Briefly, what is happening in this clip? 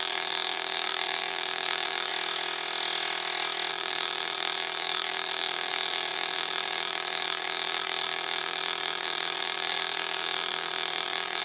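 Benchtop milling machine running steadily while a homemade dovetail cutter holder with a carbide insert takes a partial-depth cut along a cast iron cross slide. The sound is an even, continuous mix of several constant tones from the machine.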